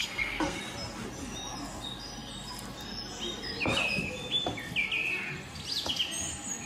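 Wooden spatula knocking and scraping against a plate and frying pan while rice is served, with a sharp knock about four seconds in and another about half a second in. Small birds chirp briefly in the background.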